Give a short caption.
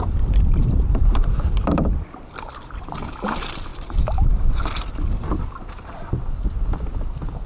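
A spinning reel is cranked as a hooked smallmouth bass is brought to the kayak, with short clicks throughout.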